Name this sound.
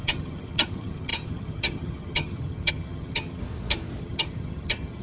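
ticking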